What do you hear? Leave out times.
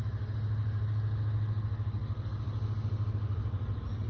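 Diesel freight locomotive passing close by with its engine running loudly.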